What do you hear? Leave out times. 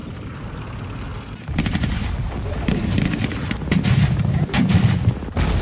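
Reenactment battle firing: rifle and machine-gun blanks going off in quick strings, with several louder pyrotechnic blasts set off among them.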